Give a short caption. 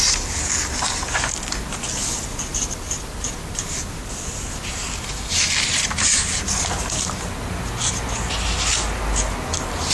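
Comic-book pages being turned and smoothed flat by hand: short, irregular paper rustles and swishes, over a faint low steady hum.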